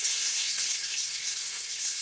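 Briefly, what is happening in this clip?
Salt pork frying in a stainless steel pan.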